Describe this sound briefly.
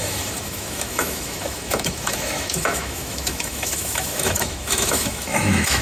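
Scattered clicks and light knocks of hands working plastic wiring clips loose behind a 1968 Ford Mustang's instrument cluster.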